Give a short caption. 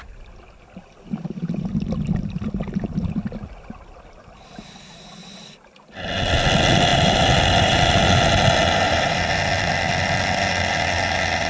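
Underwater recording of a scuba diver breathing through the regulator.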